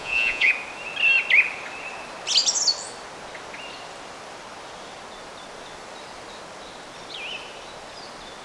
Lithuania, birds at the villa
they are everywhere...
14 May 2011, 15:00